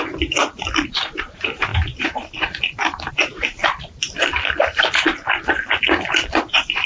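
A person chewing tender, chewy sliced turkey meat with the mouth closed: many small, irregular mouth clicks and smacks.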